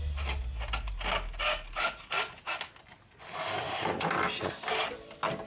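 Insulated electrical wires being pushed and pulled through flexible corrugated conduit into a plastic switch box: irregular rubbing and scraping with clicks and knocks of plastic, thickest about halfway through.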